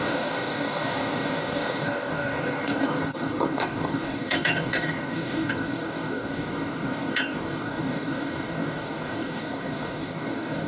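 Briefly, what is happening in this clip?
Aerosol sprays hissing.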